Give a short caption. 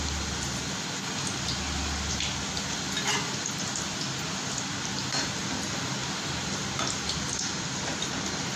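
Thin cassava chip slices deep-frying in hot oil: a steady bubbling sizzle scattered with small crackles.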